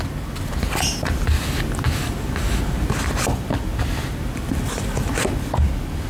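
Round oracle cards being handled and laid down one by one on a velvet cloth: scattered light taps and card slides.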